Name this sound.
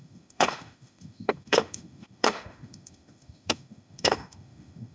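hatchet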